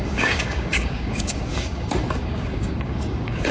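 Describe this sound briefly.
Tennis ball being struck by rackets and bouncing on a hard court during a rally.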